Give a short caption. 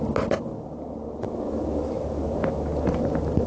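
Two military helicopters overhead.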